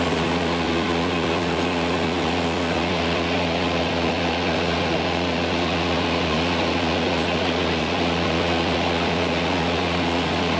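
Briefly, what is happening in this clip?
Steady drone of a small aircraft's engine and propeller with rushing air noise, heard from inside the cabin. The pitch and level hold constant throughout, as in level cruising flight.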